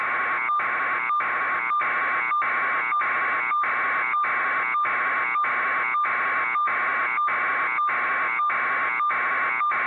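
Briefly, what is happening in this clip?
A steady, loud buzz pulsing quickly and evenly without change.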